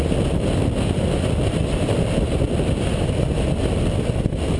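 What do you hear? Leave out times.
Touring motorcycle cruising at highway speed: a steady, heavy rush of wind on the microphone over the engine's low drone.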